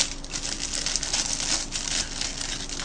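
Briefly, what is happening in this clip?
A packaging bag being handled and pulled at, crinkling and rustling unevenly with small crackles throughout, as someone tries to get the pens out of it.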